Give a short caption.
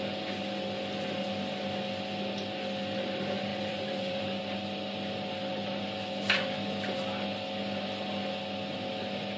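Światowit M4 impeller washing machine running a wash: its EDA SED-110-4 capacitor-start motor hums steadily while the impeller churns water and clothes. A few brief knocks stand out.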